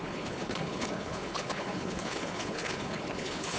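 A handful of short, light knocks and clicks over a steady background hiss: kitchen handling of lettuce and a knife at a plastic cutting board.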